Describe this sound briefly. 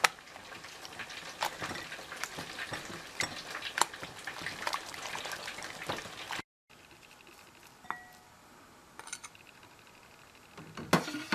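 Fish paste being worked in a ceramic suribachi mortar with a wooden pestle: a quick run of knocks and scrapes. After a cut, a steadier wet stirring of the paste.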